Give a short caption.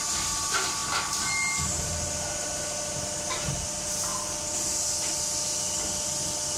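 Automatic hydraulic stretching press line running.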